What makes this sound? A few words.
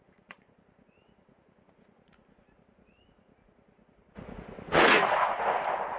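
revolver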